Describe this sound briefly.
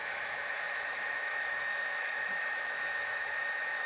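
HO-scale model diesel locomotives (an SD60 and an SD40-2) with Tsunami sound decoders playing diesel engine sound through their small speakers as they run: a steady drone with a high whine and no bass.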